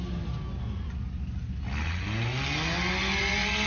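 Nissan enduro race car's engine, heard from inside the cabin, running at low revs and then accelerating about halfway through, its pitch climbing quickly and then holding steady.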